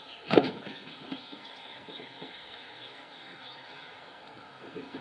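A sharp knock about half a second in and another near the end as a master cylinder is fitted back onto a truck's hydroboost brake booster, with birds chirping in the background.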